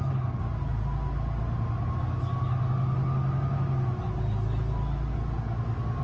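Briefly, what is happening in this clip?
Volvo B9TL double-decker bus heard on board: the 9-litre six-cylinder diesel running under a steady low drone, with a drivetrain whine that rises and falls with road speed.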